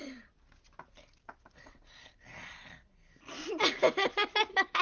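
A girl laughing with a mouthful of drink: a short giggle at first, some soft wet clicks and a breathy rush, then about three and a half seconds in a loud burst of rapid laughter that sprays the drink out.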